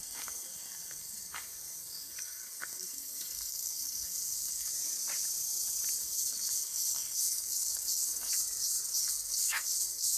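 Insects droning in a high, shrill chorus that turns into a rhythmic pulsing, about two to three pulses a second, and grows louder about five and a half seconds in. A few faint clicks are heard under it.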